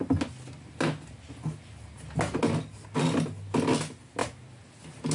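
Repeated knocks and clunks of washing-machine plastic parts being handled and pushed together, as the tub assembly is worked down to snap its tab into place.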